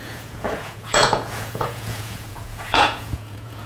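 Stainless steel stand-mixer bowl being handled, with two sharp metallic knocks, one about a second in and one near three seconds, and a few faint taps between them.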